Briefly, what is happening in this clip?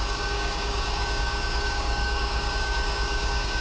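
Steady mechanical hum with a low drone and a few constant high tones, unchanging throughout.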